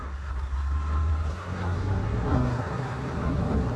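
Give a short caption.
Off-road 4x4 engine running and revving.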